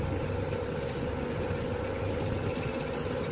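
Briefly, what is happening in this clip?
Wood lathe running with a turning tool cutting a spinning blank: a steady machine hum with a continuous rough, chattering cut as long ribbon shavings peel off.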